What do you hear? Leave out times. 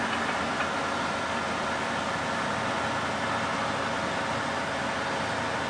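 Combine harvester working in spring wheat, heard from inside a cab: a steady machinery drone with several held tones.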